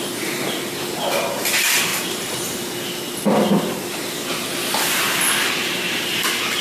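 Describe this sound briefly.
Alternate-nostril breathing in surya bhedana pranayama, with one nostril held shut.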